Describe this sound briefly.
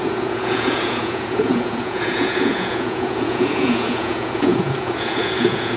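Somfy tubular motors humming steadily as a wall of motorized roll-down solar screens lowers.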